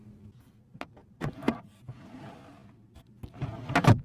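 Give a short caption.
Clicks and knocks from a car's rear-console storage drawer being handled as it slides open and shut.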